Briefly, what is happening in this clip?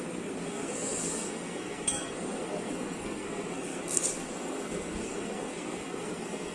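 Crisp puffed pani puri shells being cracked open by fingers.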